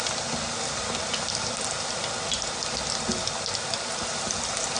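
Breaded potato-and-cheese balls deep-frying in hot oil: a steady sizzle with scattered crackles and pops, and a sharper click near the end.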